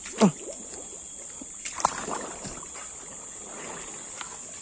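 Footsteps crunching over dry leaf litter and twigs on a forest floor, with a few sharp cracks about two seconds in. About half a second in comes the loudest sound, a short squeak that slides from high to low. A steady high whine sits underneath throughout.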